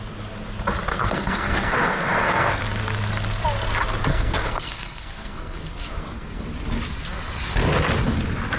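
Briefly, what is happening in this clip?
Mountain bikes on a dirt trail.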